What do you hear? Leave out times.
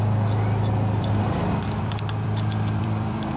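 A few light metal clicks as the carburetor's main jet and emulsion tube are handled and threaded back in during reassembly, over a steady low hum.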